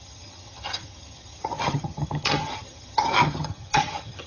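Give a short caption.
A metal spoon pressing and pushing a chapati around a non-stick frying pan, scraping over the bread and knocking against the pan.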